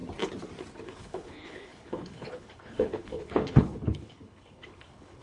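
Close clicks, knocks and rustling, with one heavy thump a little before four seconds in.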